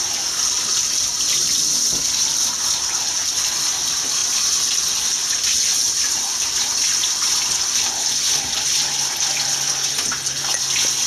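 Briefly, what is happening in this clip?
Water from a handheld shower sprayer running steadily over a wet cat's coat in a bathtub, rinsing out the final shampoo.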